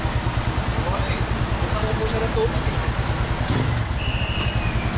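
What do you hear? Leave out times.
Motorcycle engine running at low speed in slow traffic, a steady low throb.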